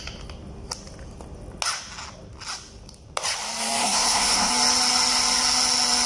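A few light clicks and knocks as the pedal and driver are handled. About three and a half seconds in, a Mr.DIY cordless electric screwdriver starts up and runs with a steady whine, backing out a rusty screw from a metal BMX pedal.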